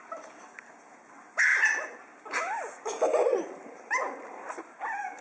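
Pug puppies yipping and barking in play. A sharp yip comes about one and a half seconds in, followed by a run of short barks that rise and fall in pitch, and a few more yips near the end.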